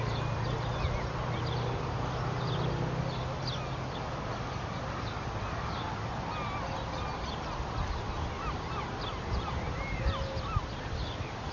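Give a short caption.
Wild birds chirping and calling over steady outdoor background noise, with many short, repeated high calls.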